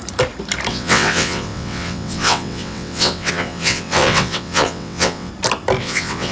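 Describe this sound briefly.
Hands pressing and squeezing clear slime.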